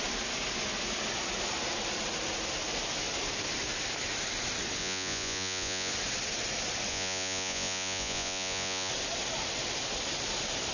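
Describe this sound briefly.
Waterfall flowing: a loud, steady, unbroken rush of falling water.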